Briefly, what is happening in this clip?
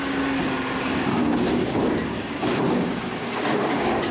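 Peterbilt front-loader garbage truck working a dumpster: its diesel engine runs and revs as the hydraulic forks lift.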